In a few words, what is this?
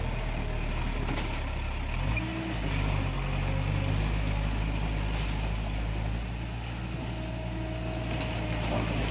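diesel engine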